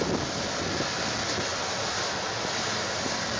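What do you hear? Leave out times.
Wind buffeting the microphone over the steady running of hydraulic excavators' diesel engines.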